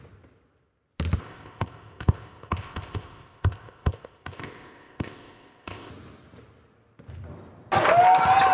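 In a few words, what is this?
basketball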